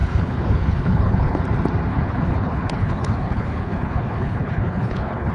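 Steady road and wind noise of a car driving along, heard from inside the car.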